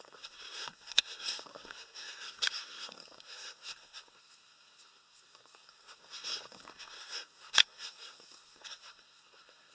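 Close rustling and scraping handling noise from someone moving about on a grassy riverbank, with two sharp clicks several seconds apart that are the loudest sounds.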